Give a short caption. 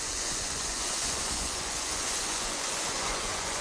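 Mediterranean sea waves washing and breaking over a rocky breakwater, a steady rushing hiss.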